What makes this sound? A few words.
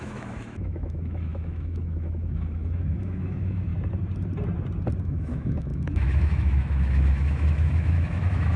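vehicle engine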